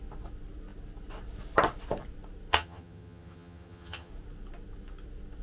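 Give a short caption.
Hard plastic model kit parts clicking and tapping as they are handled and pressed into place: about seven sharp, separate clicks at irregular intervals, over a steady low hum.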